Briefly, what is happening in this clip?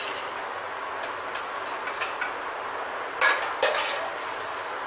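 Steel spoon clinking and scraping against a stainless steel kadai as cashews are stirred in hot ghee.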